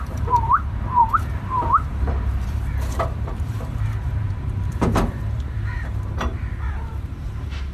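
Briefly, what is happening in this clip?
Caged birds calling.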